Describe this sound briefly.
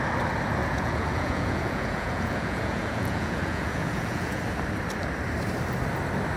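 Steady road traffic noise from passing cars on a busy street.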